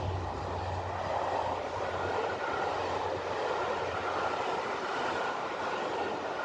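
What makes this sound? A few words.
steam train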